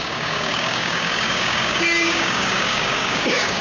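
Steady street traffic noise, with a brief vehicle horn toot about one and a half seconds in.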